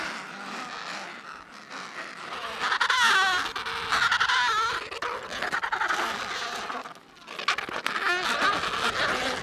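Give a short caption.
Adélie penguins calling in a colony: rapid, pulsing calls that waver in pitch, coming in several bouts with short pauses between.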